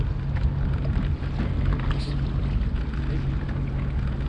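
Sea-Doo personal watercraft engine idling with a steady low hum, under wind noise and light water splashing against the hull.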